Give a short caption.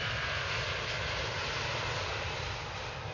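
Airplane taking off.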